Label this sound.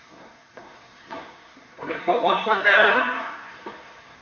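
speech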